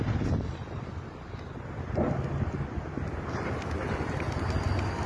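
Wind buffeting a phone microphone outdoors: a steady, fluctuating low rumble.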